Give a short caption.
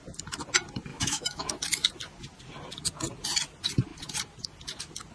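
Close-miked eating sounds: slurping chili-oil broth and chewing dumplings, a dense, irregular run of wet mouth clicks.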